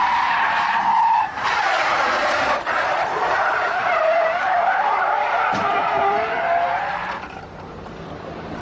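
Car tyres squealing in long, wavering skids as cars drift. The squeal breaks off about a second in, starts again at once, and fades about seven seconds in.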